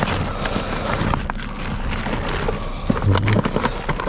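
Produce and plastic packaging being rummaged through and shifted by hand: rustling, with scattered sharp clicks and knocks.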